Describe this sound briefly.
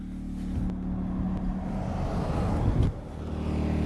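RV rooftop air conditioner switched from fan to low cool.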